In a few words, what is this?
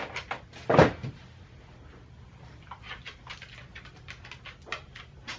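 footsteps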